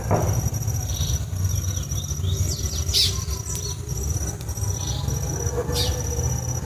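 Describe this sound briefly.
Garden ambience: a steady, high-pitched insect trill throughout, with scattered short bird chirps and a low rumble underneath.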